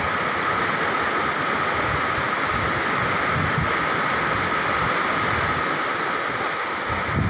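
Fast floodwater of the swollen Yamuna rushing and churning past a bridge pier: a steady, even rushing noise.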